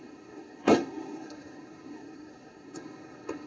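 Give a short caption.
Vernier caliper case being closed: a few light clicks as the caliper is settled in its fitted case.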